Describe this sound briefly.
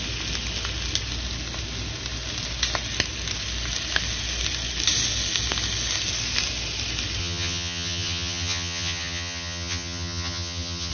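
Shrimp frying in oil in a pan: a steady sizzle with scattered small pops and crackles.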